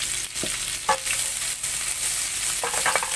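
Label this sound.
frying onions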